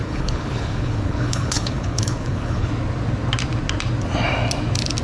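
Small metallic clicks and taps from a wrench and screwdriver working a rocker-arm adjusting screw and locknut on a Honda B18B1 cylinder head during a valve lash adjustment. The clicks come in a few short clusters over a steady low hum.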